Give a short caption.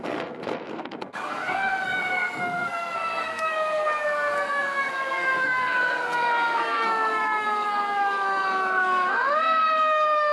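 Fire engine siren wailing.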